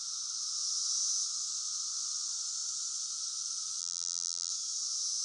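Dense chorus of Brood X periodical cicadas, a loud, steady high buzz. Under it are the lower 'pharaoh' calls of the 17-year cicada, Magicicada septendecim, which drop in pitch about two and a half seconds in and again near the end.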